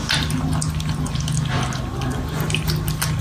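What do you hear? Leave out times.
Two cats licking at a squeeze tube of creamy cat treat: faint, quick wet licking clicks throughout.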